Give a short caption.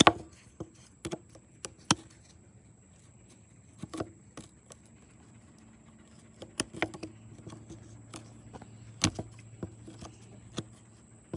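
Diagonal cutting pliers digging and prying at a piece of metal embedded in a persimmon slab: irregular sharp clicks, scrapes and knocks of the steel jaws against wood and metal, a handful of them much louder.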